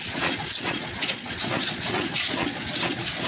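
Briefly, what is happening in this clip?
Old black stationary diesel engine running steadily, with a rapid, even knocking beat.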